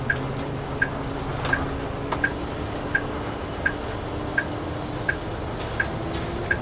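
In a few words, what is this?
turn signal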